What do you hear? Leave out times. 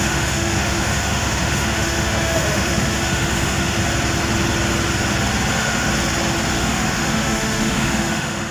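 Engine running steadily at idle, with a steady hum over a dense noise.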